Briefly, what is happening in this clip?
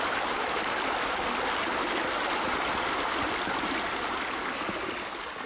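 Steady rush of running water, as from a stream or waterfall.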